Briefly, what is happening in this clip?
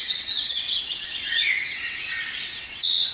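A chorus of many small birds chirping, with short high calls overlapping one another and coming in busier and quieter spells.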